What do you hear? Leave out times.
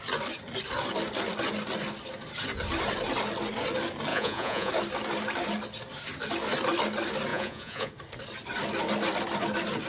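Wire whisk beating cocoa powder, sugar and cornflour into milk in a pot, scraping rapidly and continuously against the pan, with a few short pauses.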